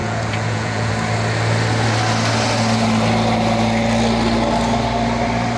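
A motor engine hums steadily at a low pitch. It grows louder about one and a half seconds in and fades again near the end.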